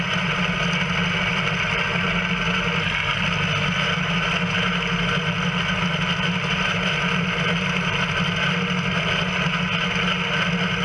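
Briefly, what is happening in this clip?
Allis-Chalmers WD tractor's four-cylinder gasoline engine running steadily under load while driving a mounted two-row corn picker through standing corn.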